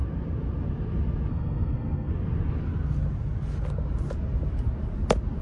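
Steady road and engine rumble heard inside a moving camper van cruising along a highway. A single sharp click comes about five seconds in.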